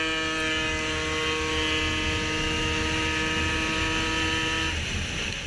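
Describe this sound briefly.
Tuned Piaggio racing scooter engine held at steady high revs at full throttle.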